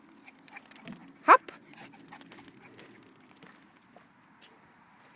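A Lhasa Apso gives one short yip that rises sharply in pitch about one and a half seconds in, over faint background.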